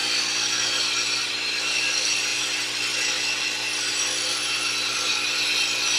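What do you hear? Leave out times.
Wood lathe running with a steady hum while a hand-held cutting tool shaves a spinning wooden pool cue shaft: a continuous scraping of wood being turned down.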